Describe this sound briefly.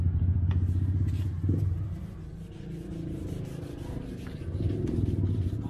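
A steady low engine rumble from a running vehicle, with the faint rubbing and scraping of wet 1500-grit sandpaper stroked across a plastic headlight lens.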